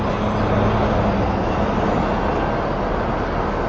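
Steady background rumble of noise in a pause between speech, with a faint low hum in the first second or so.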